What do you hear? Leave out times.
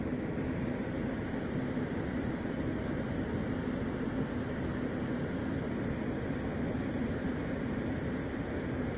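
Fire truck's diesel engine running steadily close by, with a constant low hum.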